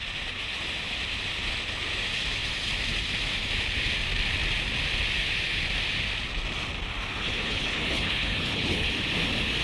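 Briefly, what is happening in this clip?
Steady wind noise buffeting a camera microphone outside a moving car, over a low rumble from the car and road.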